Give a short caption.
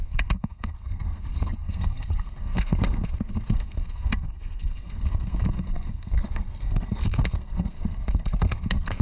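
Mountain bike rattling and clattering over a rough, rocky dirt trail on a fast descent, many sharp knocks over a heavy low rumble of wind buffeting the microphone.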